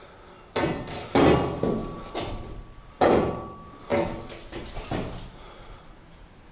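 A long slotted steel bar clattering and knocking against the wall and floor of a hollow truck box body as it is moved into place, with a few sharp clanks. The loudest clank comes about a second in and leaves a thin metallic ring for a couple of seconds.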